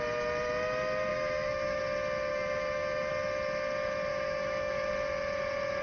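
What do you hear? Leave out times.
Motors and propellers of a Rekon 5 FPV quadcopter on 6S, heard from its onboard camera, whining steadily in cruise.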